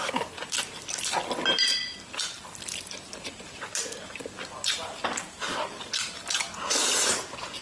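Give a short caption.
Close-up eating sounds: steady chewing and lip-smacking on braised chicken, a run of small wet clicks, broken by several longer slurps.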